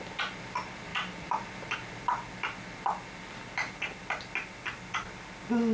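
A person clicking their tongue in a quick, uneven series, about three clicks a second, the pitch of each click shifting, with a short pause in the middle. Near the end comes a brief hummed voice sound.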